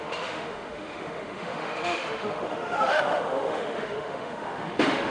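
Indistinct voices echoing in a large hall, with one sharp metallic clank of the loaded barbell and its iron plates near the end.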